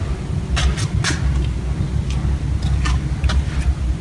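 A few faint sharp clicks over a low steady hum, very quiet overall: two clicks about a second in and a few softer ones after.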